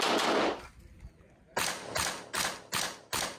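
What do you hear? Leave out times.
Semi-automatic pistol fired in fast strings right at the microphone, the shots running together in echo, with short pauses between strings.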